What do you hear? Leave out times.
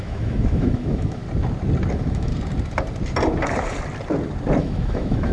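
Wind buffeting the microphone in a low, irregular rumble.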